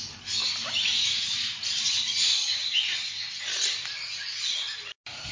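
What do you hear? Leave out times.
A flock of caged monk parakeets chattering and squawking in a continuous, dense, high-pitched jumble.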